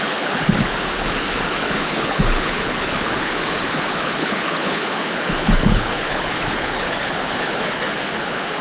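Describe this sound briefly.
Steady rush of a fast-flowing stream's white water.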